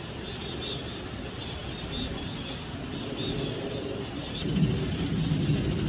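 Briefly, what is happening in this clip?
Outdoor forest ambience.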